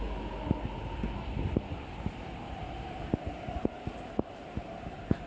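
MTR Tuen Ma Line C-train at the platform: its low rumble eases off in the first second as it comes to a stand, leaving a steady hum. Scattered short sharp taps sound throughout.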